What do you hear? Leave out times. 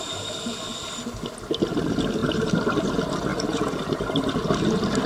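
A scuba regulator breathing underwater.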